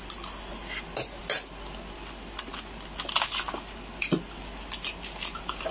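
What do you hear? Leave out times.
Close-up eating sounds: chewing and wet mouth noises from a person eating soft brown crab roe, with many small scattered clicks and crackles.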